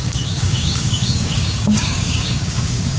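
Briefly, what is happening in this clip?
A dog chewing and eating fish scraps off leaves, with scattered sharp clicks of its eating, over a steady low rumble.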